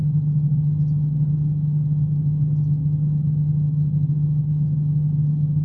Soundscapes > Other
A recording of an air conditioning unit from outside, Close up.
air, conditioning, hum, machine, mechanical, noise, outdoor